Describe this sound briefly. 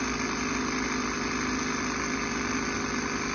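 Air compressor running steadily, a motor hum over a hiss, inflating a dirt bike's tube-type tyre.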